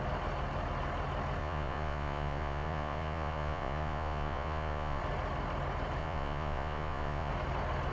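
Heavy truck engine running steadily at an even pitch.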